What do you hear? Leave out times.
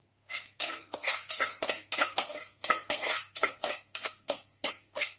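Slotted steel spatula stirring and scraping a tempering of dal, mustard seeds and dried red chillies in a clay pot: a few scattered clicks.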